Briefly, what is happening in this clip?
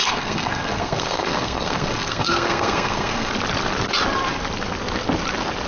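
Pork liver and bell peppers sizzling steadily as they are stir-fried in a wok.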